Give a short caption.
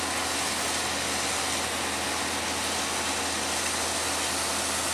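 Diesel trucks and machinery of a tree-removal crew running steadily in a constant drone.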